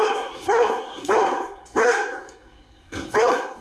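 Golden retriever barking: five loud single barks, roughly one every half second to second, with a longer pause before the last.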